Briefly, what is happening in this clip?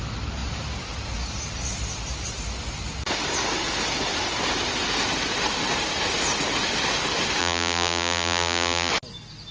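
Steady rushing, hiss-like outdoor noise with no distinct events, in several takes cut together.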